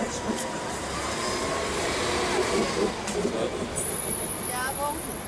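City transit bus pulling away from a stop over street traffic noise, its drive whine rising and falling over a couple of seconds.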